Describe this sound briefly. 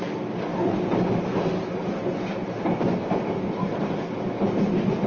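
JR Kyushu 303 series electric train running at speed, heard inside the motor car MoHa 303-103. Wheels click over rail joints throughout, above a steady low running hum.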